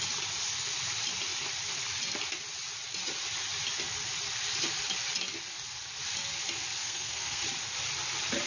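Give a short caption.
Steady sizzling hiss of cubed pork frying in oil with garlic and onion in a pot, with a few light knocks of stirring.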